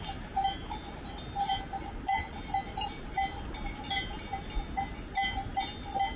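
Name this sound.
cowbell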